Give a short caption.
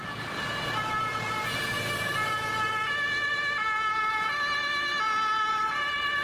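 Two-tone sirens of German emergency vehicles (fire brigade and police), several at once, their alternating high-low notes overlapping at different pitches over traffic noise.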